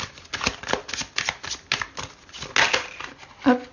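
A small deck of Lenormand cards being hand-shuffled: a quick, irregular run of papery card flicks and slaps, with one louder slap just before three seconds in.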